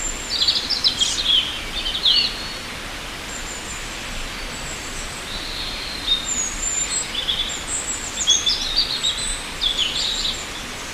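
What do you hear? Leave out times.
Small birds chirping and singing over a faint steady hiss: many short high whistles, quick rising and falling notes and rapid trills, one after another.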